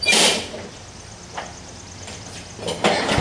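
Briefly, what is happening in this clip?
Several scattered clunks and knocks as the mower is handled.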